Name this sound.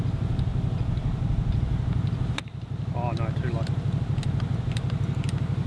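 golf club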